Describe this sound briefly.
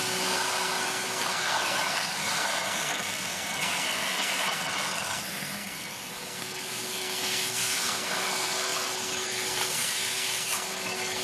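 Vacuum cleaner switching on and running steadily with a constant hum, its hose nozzle down in the bare cylinder of an old Suzuki dirt bike, sucking out the dirt and debris that clog the exhaust port and kept locking the piston.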